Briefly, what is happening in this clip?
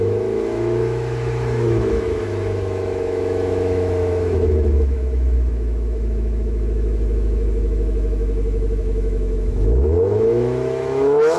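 A stock 1.8-litre four-cylinder Mazda Miata engine heard through a Borla aftermarket exhaust at the tailpipes.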